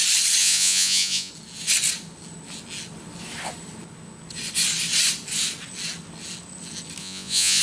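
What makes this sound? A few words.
electric motor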